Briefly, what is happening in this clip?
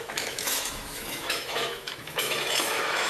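Manual sheet-metal folding brake being worked to bend a steel plate: a few metallic knocks and clanks as the plate is clamped and the folding leaf moves.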